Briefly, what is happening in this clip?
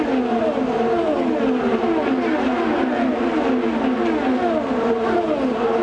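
A pack of IndyCars with turbocharged V6 engines passing at racing speed, one after another. Each car's engine note falls in pitch as it goes by.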